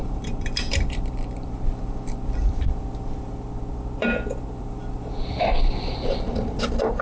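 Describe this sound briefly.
Irregular light metallic clicks and clinks of a piston ring and piston being handled and set into an aluminium cylinder bore, the piston pushing the ring squarely down the bore for a ring-gap check.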